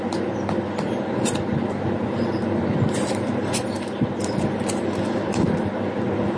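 Scattered small clicks and crackles of hands handling a freshly wound coil of enamelled copper wire and tearing the masking tape and paper off it, over a steady low hum.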